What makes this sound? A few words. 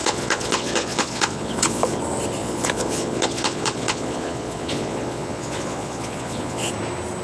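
gold pan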